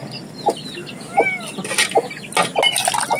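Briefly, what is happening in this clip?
Chickens clucking and peeping in short calls, with sharp metallic clinks of a steel ladle against steel plates and a steel mug.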